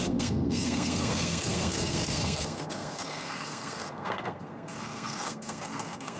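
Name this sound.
spray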